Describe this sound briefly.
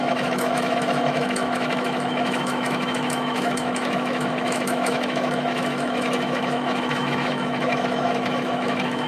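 HP 7585B pen plotter drawing: its carriage and paper-drive motors whir and buzz without pause as the pen moves across the sheet, over a constant low drone.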